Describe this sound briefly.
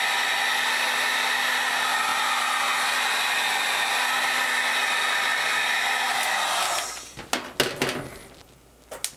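Wagner electric heat gun running steadily, shrinking heat-shrink tubing over a soldered wire splice.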